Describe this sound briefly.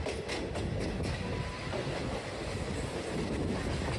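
Passenger train carriage running along the track, heard at its open window: a steady rumble of wheels on rail with irregular clicks and clacks as the wheels pass over rail joints.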